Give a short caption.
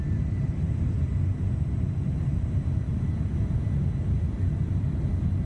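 Jet airliner's engines at takeoff power, heard from inside the passenger cabin during the takeoff roll and liftoff: a steady loud rumble with a faint high whine.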